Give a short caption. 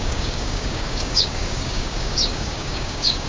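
A bird chirping.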